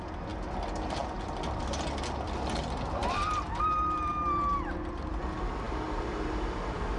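A woman's long high-pitched whoop about three seconds in, rising at the start and falling away at the end. It sits over a low vehicle rumble and light rapid clicking.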